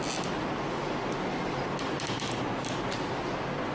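A steady rushing noise, with a few short sharp clicks near the start and a cluster of them about two to three seconds in.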